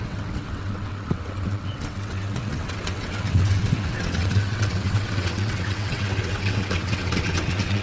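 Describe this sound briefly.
OO gauge model train, a Bachmann GNR Atlantic hauling Hornby four-wheeled coaches, running on sectional track.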